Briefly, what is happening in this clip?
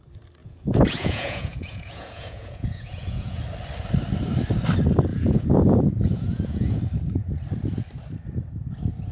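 Arrma Typhon 1/8 RC buggy on a 6S battery running hard on a grass track: brushless electric motor, drivetrain and tyres, the sound swelling and fading repeatedly as it accelerates and slows.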